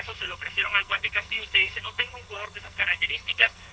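Speech in Spanish from a replayed interview recording, sounding thin and narrow, as if over a telephone line.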